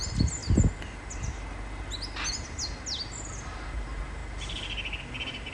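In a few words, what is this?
bird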